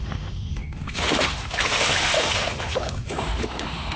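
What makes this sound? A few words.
fish splashing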